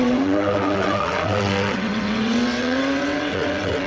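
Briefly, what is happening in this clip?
SUV engine held at high revs as the vehicle spins in smoky circles, the tyres spinning and squealing on the pavement.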